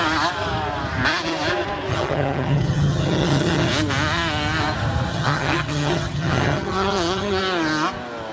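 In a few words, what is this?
motorcycle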